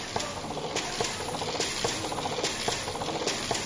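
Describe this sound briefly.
SMT pick-and-place machine running, its placement head picking components from the tape feeders and setting them on LED strip boards.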